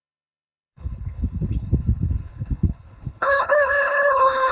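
A rooster crows once, about three and a half seconds in: a loud, long, level call lasting nearly two seconds that drops slightly in pitch at the end. Before it, low irregular rumbling noise on the microphone.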